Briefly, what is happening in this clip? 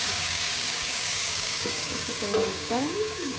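Thin-cut potatoes frying in hot oil in a kadhai.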